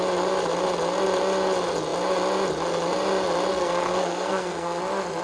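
Countertop blender running steadily at high speed, puréeing cooked corn broth with onion and chile; its motor gives a loud, even hum whose pitch wavers only slightly.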